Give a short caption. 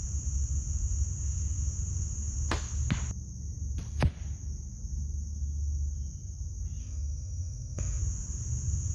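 A compound bow, a Hoyt Torrex XT, is shot.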